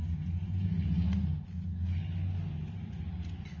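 A low rumble dominates, dipping briefly partway through, with faint snips of small scissors cutting paper.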